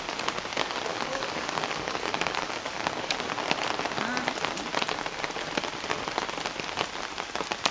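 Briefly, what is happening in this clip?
Steady rain falling on a building site, a dense patter of many drops on hard wet surfaces.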